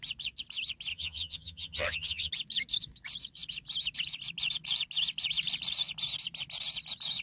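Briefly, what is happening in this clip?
White-throated kingfisher nestlings giving a rapid, unbroken run of high begging chirps in their nest burrow.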